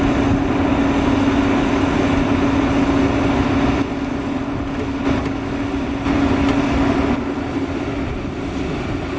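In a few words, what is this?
excavator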